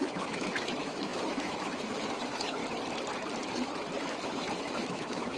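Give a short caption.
Running water trickling steadily, a continuous even rush.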